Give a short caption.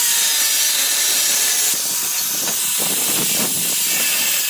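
Angle grinder with a cutting disc cutting through square steel tubing.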